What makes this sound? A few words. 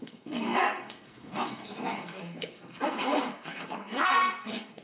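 dog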